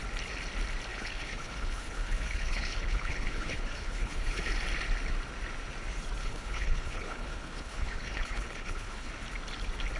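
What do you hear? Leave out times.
Water rippling and splashing around a canoe as it moves through shallow river riffles.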